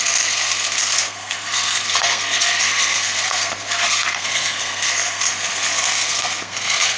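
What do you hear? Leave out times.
Small electric motor and plastic gears of a Fireman Sam IRC Wallaby 2 remote-control toy helicopter whirring steadily as it runs along the floor.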